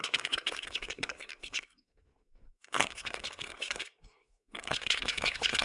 Sound effects > Human sounds and actions
Technically NSFW. A gross series of sounds created to accentuate a joke involving the lips of a vagina's labia flapping very loudly. Could be used for any manner of weird moments, like someone digging their face into a pie or something else that produces wet, motorboating sounds.